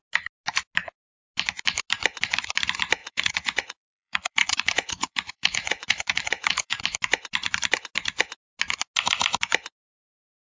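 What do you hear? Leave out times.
Typing on a computer keyboard.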